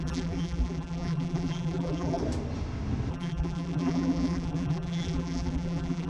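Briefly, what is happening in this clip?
State Railway of Thailand sleeper carriage running, heard from inside: a steady, loud rumble of wheels on rails, with frequent sharp clicks and knocks.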